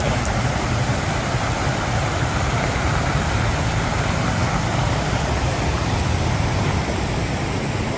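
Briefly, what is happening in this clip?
Muddy flash-flood water rushing steadily, a continuous even noise.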